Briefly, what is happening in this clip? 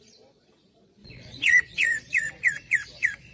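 Greater green leafbird (cucak ijo) singing.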